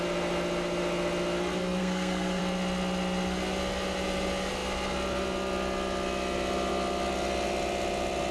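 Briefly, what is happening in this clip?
Diesel pump test bench running a Bosch injection pump at a steady speed: a loud, even mechanical hum with a few steady tones.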